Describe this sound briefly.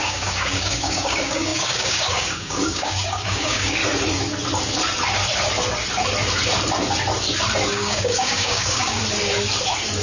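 Kitchen tap water running into a sink while pieces of fish are rinsed by hand, with scattered splashes and knocks.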